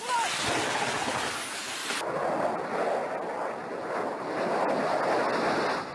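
Loud, rough rumbling noise from a crashing aircraft, with an abrupt change in the sound about two seconds in.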